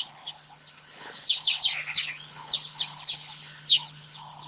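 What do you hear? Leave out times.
Sunbird calling.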